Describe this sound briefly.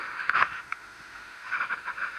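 Airflow rushing over an action camera's microphone in paraglider flight.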